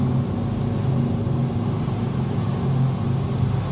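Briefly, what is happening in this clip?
Experimental ambient soundtrack: a dense, steady low drone of several held tones over a rumbling haze.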